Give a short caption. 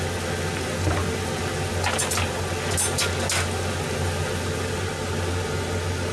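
Pot of soup simmering on a gas stove under a steady low hum.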